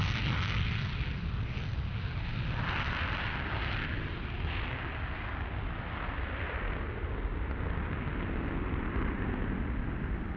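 Mikoyan MiG-31 interceptor's two Soloviev D-30F6 afterburning turbofans at full afterburner on takeoff: a loud jet roar with crackle that eases into a steady rumble as the aircraft climbs away, dropping off near the end.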